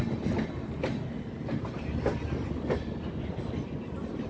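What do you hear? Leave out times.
Indian Railways passenger coach rolling through station trackwork. Its wheels rumble steadily and clack irregularly over rail joints and points.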